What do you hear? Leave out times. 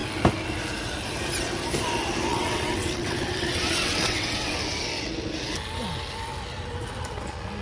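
Electric motor and geartrain of a YK4106 Rubicon 1/10 RC rock crawler whining as it crawls over rocks and tree roots, the pitch wavering with throttle and load.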